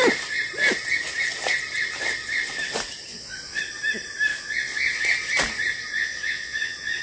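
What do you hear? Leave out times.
Outdoor forest ambience: a steady, high-pitched chorus of calling wildlife that pulses rhythmically throughout.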